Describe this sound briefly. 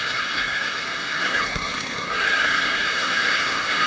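Dirt bike engine running, its pitch rising and falling as the throttle is worked.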